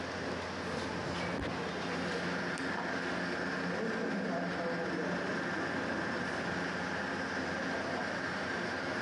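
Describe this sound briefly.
Steady background hum and hiss.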